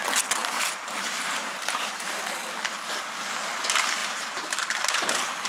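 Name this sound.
ice skates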